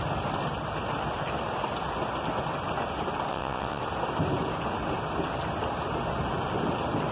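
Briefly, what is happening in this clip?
Steady heavy rain falling, a continuous hiss with scattered drop clicks.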